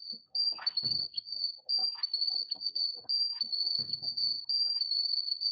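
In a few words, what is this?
trill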